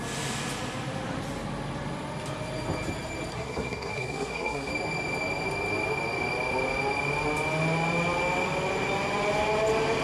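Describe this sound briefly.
Moscow metro train heard from inside the car as it pulls away and accelerates.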